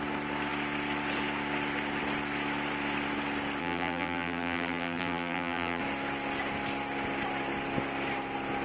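Outboard motor of a coaching launch running at a steady pace alongside a rowing crew, a constant even drone with no change in pitch.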